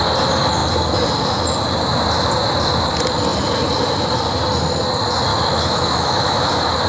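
Steady, unbroken high-pitched insect chorus trilling over a low background rumble, with a few faint short high chirps in the middle and toward the end.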